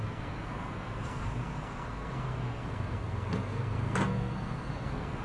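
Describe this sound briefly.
Street traffic.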